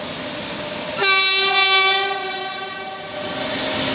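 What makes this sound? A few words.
freight train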